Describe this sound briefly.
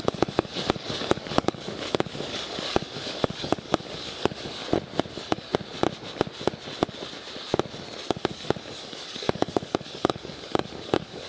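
A 100-shot, 21 mm firework cake firing in rapid succession, with many sharp shots and bursts and a steady high whistling from the shells' whistle effects.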